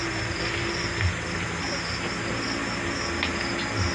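Steady, high, pulsing chirring of night insects, over a faint low hum, with a single small click about three and a half seconds in.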